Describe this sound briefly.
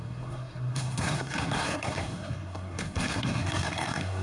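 Stuffed paratha beaten lightly with a wooden rolling pin and pressed by hand on a wooden board. The fried moong dal filling inside crunches: irregular knocks, rubbing and crunching, described as a good crunchy sound.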